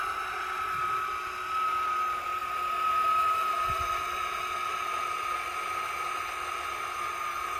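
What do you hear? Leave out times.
Cordless electric caulking gun running steadily as it pushes a bead of windshield urethane, a high motor whine that slowly sinks in pitch.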